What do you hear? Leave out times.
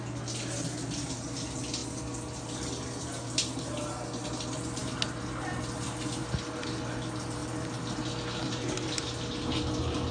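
Samsung top-load washer filling in its Smart install test mode: water rushes steadily into the tub through the inlet valve, over a steady low hum.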